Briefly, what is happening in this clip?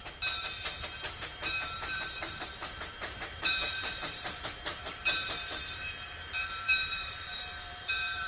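Maine two-foot narrow-gauge steam locomotive approaching with its train.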